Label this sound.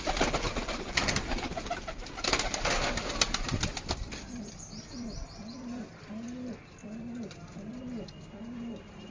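pigeon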